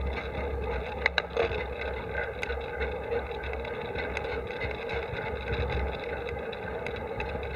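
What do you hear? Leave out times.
Steady riding noise of a bicycle on smooth asphalt, heard through a camera clamped directly to the handlebar: gusty wind rumble on the microphone over the hum of slick road tyres and frame vibration.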